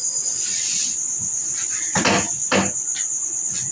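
Steady high-pitched chirring of insects. Two sharp clicks a little past the middle are the loudest sounds.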